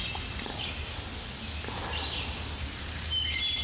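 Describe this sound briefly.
Wild turkey gobbler gobbling at close range.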